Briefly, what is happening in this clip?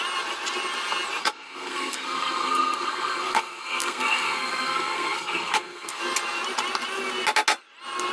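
Irregular sharp metallic clicks and taps, some in quick clusters, as copper rivets and a steel rivet setter are handled and set in place on a thick leather wallet flap before hammering.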